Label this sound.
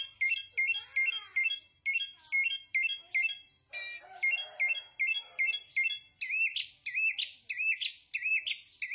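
bulbul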